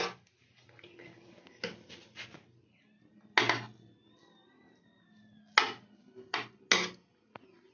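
Serving spoon knocking and scraping against an aluminium cooking pot and a plate while pulao rice is dished out: about six sharp clinks, spaced irregularly.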